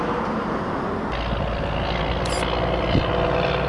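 A steady motor-like drone with a faint hum, a deeper low rumble joining about a second in, and a single click about three seconds in.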